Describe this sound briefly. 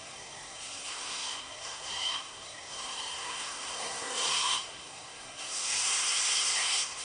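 A turning tool cutting a spinning wooden spindle on a lathe.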